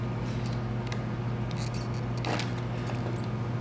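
Small clicks and handling noises of clear acrylic case pieces being pressed into place around an LED controller board, a few separate ticks with the sharpest nearly two and a half seconds in, over a steady low hum.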